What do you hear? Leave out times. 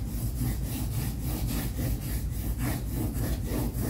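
Coloured pencil shading back and forth on paper.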